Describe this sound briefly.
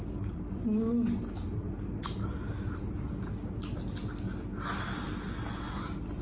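Eating sounds from a spicy fried chicken wing.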